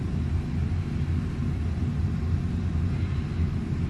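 Steady low rumble of kitchen background noise, even in level with no distinct events.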